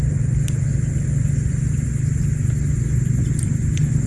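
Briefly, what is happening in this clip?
Steady low rumble at an even level, with a few faint scattered ticks.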